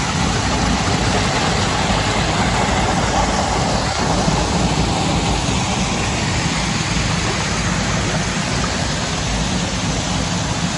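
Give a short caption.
Mountain stream rushing over rocks in a small cascade: a steady, unbroken wash of water.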